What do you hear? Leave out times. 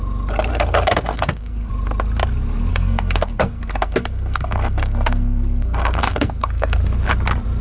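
A car's engine running low while its tyres roll over and crush objects one after another: repeated sharp cracks, crunches and snaps.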